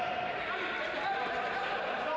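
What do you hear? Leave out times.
Sounds of a basketball game in a sports hall: the ball bouncing on the court amid shouting voices of players and spectators.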